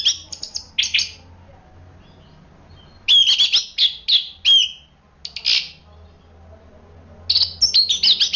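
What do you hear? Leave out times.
Orange-headed thrush singing in loud bursts of quick, high, varied twittering phrases.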